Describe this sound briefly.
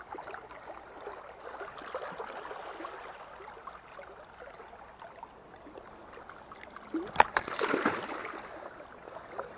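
A hooked chub splashing at the surface of the river.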